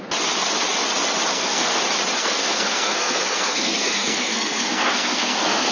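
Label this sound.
rushing water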